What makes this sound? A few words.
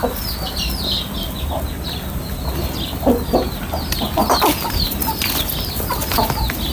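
chicken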